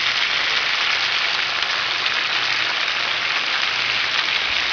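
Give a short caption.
Splash pad water jets spraying, with the water spattering steadily onto the wet pad.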